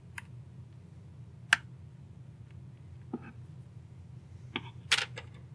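Scattered sharp clicks and taps of a spudger working at the seams of the M5Paper's plastic case, the sharpest about a second in. Near the end comes a short clatter of knocks as the device is set down flat on a cutting mat. A low steady hum runs underneath.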